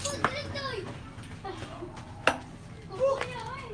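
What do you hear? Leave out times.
Children's voices chattering in the background.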